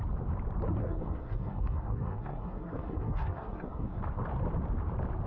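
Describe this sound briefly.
Wind buffeting the microphone with a steady rumble, over water rushing and splashing along a surfski hull as it is paddled through choppy sea, with scattered short sharp splashes.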